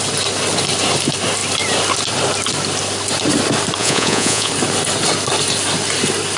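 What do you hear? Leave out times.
A Shetland sheepdog mother licking and nosing her newborn puppy: quiet, irregular wet licking and snuffling with small clicks and towel rustling.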